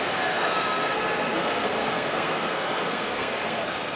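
Steady, faint stadium ambience from the match broadcast sound: an even hiss with no distinct events.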